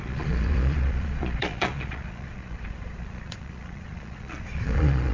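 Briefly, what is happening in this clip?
Off-road 4x4's engine revving under load on a steep rocky climb.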